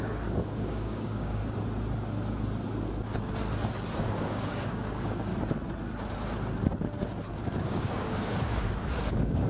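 Wind buffeting the microphone over the steady low drone of a boat's engine and the wash of choppy sea, recorded aboard a boat on open water.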